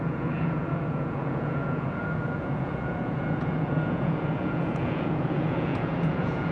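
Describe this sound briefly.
The Rolls-Royce Trent 900 turbofans of an Emirates Airbus A380-842 on landing approach, passing low overhead. A steady jet roar carries a high whine.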